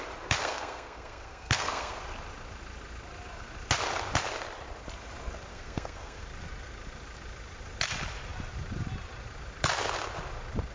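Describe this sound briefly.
Rifles firing blank rounds in a reenacted battle.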